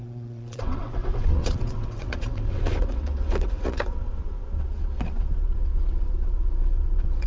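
Car engine being started: a steady hum for about a second, then the engine catches and runs at idle with a low, pulsing rumble, with sharp clicks and rattles scattered over it.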